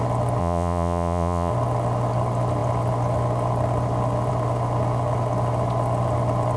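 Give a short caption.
Aquarium equipment running: a steady low hum with a constant sound of moving, bubbling water, as from a tank's pump and filter.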